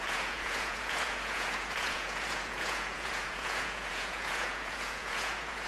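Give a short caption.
Concert audience applauding.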